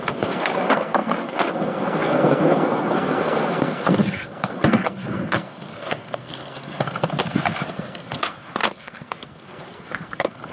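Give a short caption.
Skateboard wheels rolling over rough concrete in two long runs, with sharp clacks and slaps of the board striking the ground between them.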